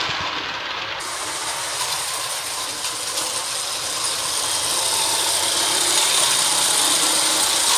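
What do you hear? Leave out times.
Motorised Lego model train, a BR 218 diesel locomotive rebuilt from set 60098, running along plastic Lego track: its electric motor and wheels make a steady, mostly high-pitched noise with faint clicks.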